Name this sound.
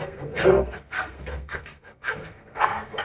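wood scraping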